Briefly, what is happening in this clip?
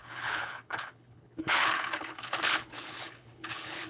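Heavy metal chain necklace with dangling leaf charms jingling and clinking against itself as it is handled and spread out on a table, in a few rattling bursts.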